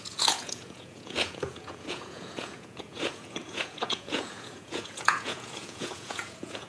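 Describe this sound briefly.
Close-miked mouth sounds of a person eating chicken in a thick gravy: irregular wet smacks and clicks of chewing and biting, with a few louder smacks scattered throughout.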